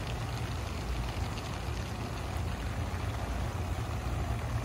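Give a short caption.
Vintage Nelson Dial-A-Rain oscillating lawn sprinkler running: its fan of water jets hisses and patters steadily down on the grass as it sweeps. A steady low rumble runs underneath.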